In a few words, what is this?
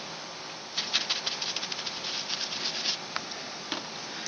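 scrubbing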